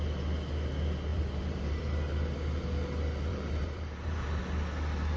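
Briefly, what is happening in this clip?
Diesel engines of a standing passenger train running at idle, a steady low pulsing drone.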